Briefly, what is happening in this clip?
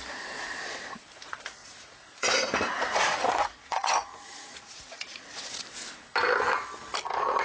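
Pipe wrench tightening a brass fitting onto an electric water heater's threaded nipple, metal scraping and clinking on metal. A few scattered clinks and knocks come first.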